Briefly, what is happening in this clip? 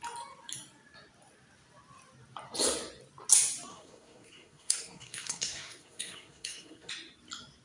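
Close-miked eating of snails cooked in coconut milk.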